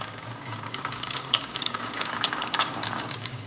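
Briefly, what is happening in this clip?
Several HEXBUG Nano Nitro vibration-powered micro robots running over a plastic habitat: a steady mechanical buzz from their vibration motors with a dense, irregular clatter of small clicks as they skitter and knock against the plastic walls.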